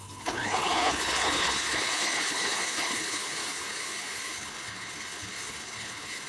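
Electric stand mixer switched on about half a second in, its motor whining steadily as the paddle beats margarine and sugar together, then switched off just before the end.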